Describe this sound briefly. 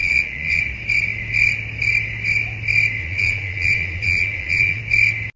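Crickets chirping in a steady, rapid pulsing rhythm over a low hum.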